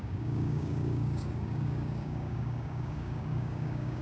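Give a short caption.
Engine of a Peterbilt 520 front-loader garbage truck with a Heil DuraPack Freedom body running.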